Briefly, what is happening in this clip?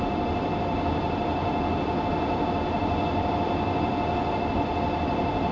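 JR 115-series electric train running, heard from inside the car: a steady rumble.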